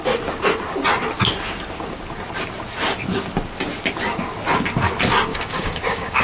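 A Rottweiler and a beagle puppy play-wrestling: scattered, irregular breathing and mouthing noises from the two dogs, with no barking.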